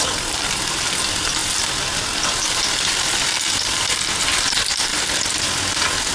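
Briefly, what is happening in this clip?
Okra pakodas deep-frying in hot oil in a steel kadai: a sizzle with scattered crackles and pops.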